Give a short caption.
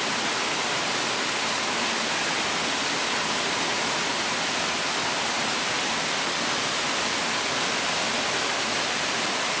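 Waterfalls running.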